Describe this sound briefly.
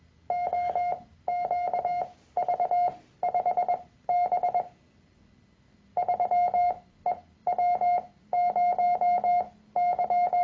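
Morse code practice tone near 700 Hz, keyed on and off in dots and dashes that spell out single letters, numbers and strokes one after another, with short pauses between characters.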